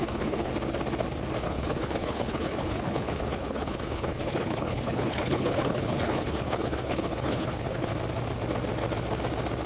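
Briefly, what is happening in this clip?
Open-wheel dirt-track race car's engine heard onboard, running hard around the oval.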